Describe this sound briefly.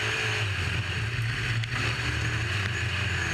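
UMP dirt modified race engines heard from inside the cockpit at racing speed, the revs rising and falling through the corners.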